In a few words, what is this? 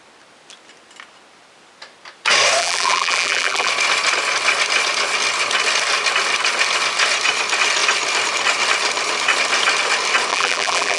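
metal lathe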